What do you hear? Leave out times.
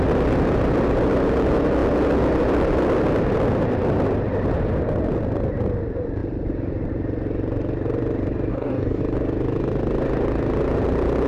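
Yamaha XT600's air-cooled single-cylinder four-stroke engine running as the motorcycle rides along, mixed with a steady rush of noise.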